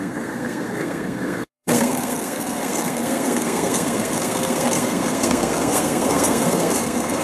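Hotpoint Aquarius Plus FDW70 dishwasher filling: a steady rush of water coming in through its inlet chamber at the start of the wash cycle. The sound cuts out briefly about one and a half seconds in.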